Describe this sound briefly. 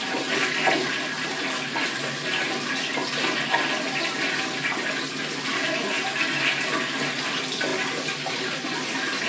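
Tankless flushometer toilet flushing continuously, a steady rush of water swirling down the bowl that never stops: the flush valve is not shutting off.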